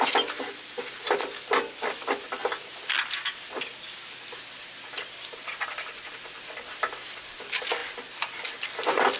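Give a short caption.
Irregular clinks and knocks of steel tools and bolts being worked on a Bush Hog Model 305 rotary cutter's gearbox fittings.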